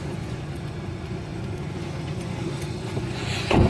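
A 2011 Hyundai Sonata's door is shut once with a single loud thud about three-quarters of the way through, over the steady low hum of the car idling.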